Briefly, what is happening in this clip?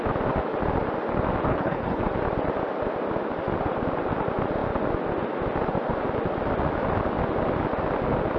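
Loud wind rush and buffeting on the onboard camera of a Mini Talon RC plane in flight, with the steady hum of its Sunnysky 2212 brushless motor and propeller running underneath.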